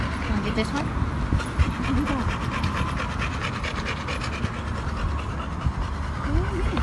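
A dog panting steadily close by, over a low steady rumble.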